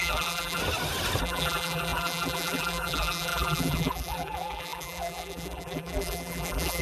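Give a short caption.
Electric RC rock crawler drivetrain: motor and gears whining, the pitch wavering with the throttle over a rough noise of the tyres working through snow.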